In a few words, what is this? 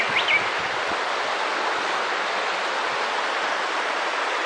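stream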